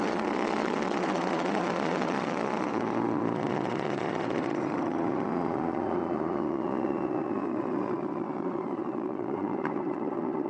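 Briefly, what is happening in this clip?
Yamaha V-Star 1100 Classic's air-cooled V-twin engine running on the move, its pitch rising and falling as it speeds up and changes gear.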